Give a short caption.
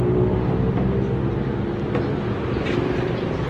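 A motor engine running steadily, its pitch drifting slowly up and down.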